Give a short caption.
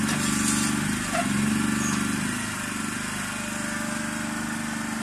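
Komatsu PC01 mini excavator's small engine running steadily while the boom and bucket are worked, briefly louder a few times.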